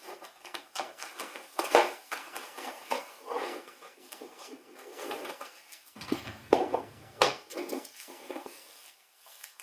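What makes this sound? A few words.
makeup items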